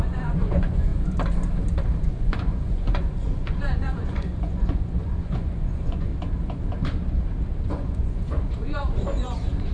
New Taipei City, Taiwan - In the train station platform